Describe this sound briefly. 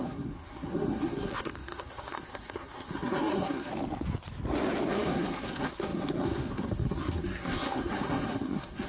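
Snowboard sliding and carving through powder snow, a steady rushing scrape.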